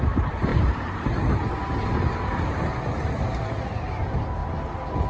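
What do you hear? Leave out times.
Wind rushing and buffeting over the microphone, with the road rumble of a bicycle ridden along rough city asphalt; the gusts swell and ease unevenly.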